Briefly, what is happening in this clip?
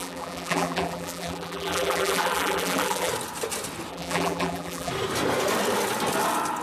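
Multi-head weighing snack packaging machine running.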